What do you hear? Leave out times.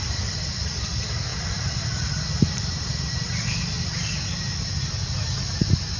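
Insects droning steadily on a high pitch.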